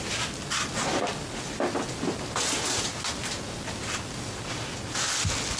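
Plastic bubble wrap crinkling under gloved hands: scattered soft crackles at first, then steadier rustling from about five seconds in as the sheet is picked up and handled.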